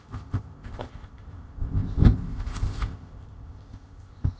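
Paper towel rubbing on a laptop motherboard as old thermal paste is wiped off, with scattered light knocks and taps of handling, over a steady low hum.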